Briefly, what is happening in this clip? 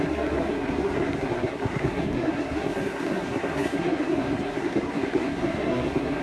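Double-decker bus standing at the kerb with its engine idling: a steady drone that holds level throughout, with a faint high whine above it.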